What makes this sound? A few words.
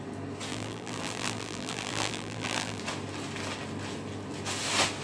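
plastic bag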